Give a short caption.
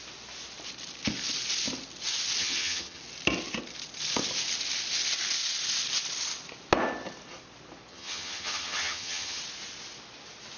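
Kitchen handling sounds: a beer can and other things knocked and clinked on a countertop.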